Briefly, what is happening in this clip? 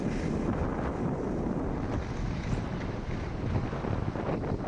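Wind buffeting a moving skier's camera microphone, a steady low rushing, with skis scraping over packed groomed snow. It comes in suddenly as the skier sets off downhill.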